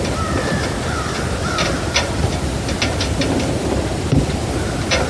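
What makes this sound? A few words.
bird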